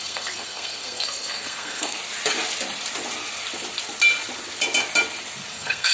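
Sliced onions sizzling as they fry in a steel pot of hot oil, with a steel spoon stirring them and clinking sharply against the pot several times in the second half.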